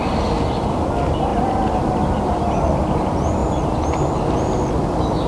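Steady low outdoor background noise, with a bird giving three short, high, arched chirps evenly spaced a little past the middle.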